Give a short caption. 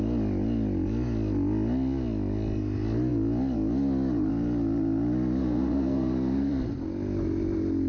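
KTM 350 SX-F single-cylinder four-stroke motocross engine, heard close up from the bike, revving up and falling back over and over as it is ridden around a dirt track.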